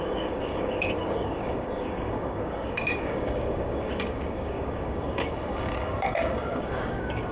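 Metal teaspoons clinking against small glass jam bowls and tea glasses: a scatter of light clinks, the loudest pair about six seconds in.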